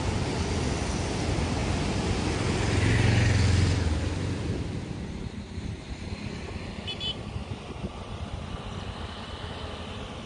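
Road and traffic noise on a motorcycle ride: a steady rush of wind and engines, with a louder vehicle passing about three seconds in and a brief high-pitched beeping around seven seconds in.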